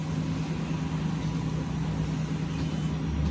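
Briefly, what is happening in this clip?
Inside the cabin of a LiAZ 5292.67 city bus with a YaMZ-53624 engine and a ZF automatic gearbox: a steady engine hum and road noise while the bus drives along.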